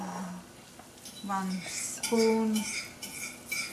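A plastic spatula scooping soft cheese filling out of a ceramic bowl and scraping it onto a ceramic plate, with light clinks against the dishes, loudest in the second half. Low voices murmur briefly a few times.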